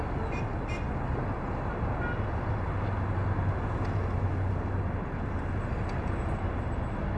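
Steady low rumble of a car and street traffic, with a couple of faint clicks about half a second in.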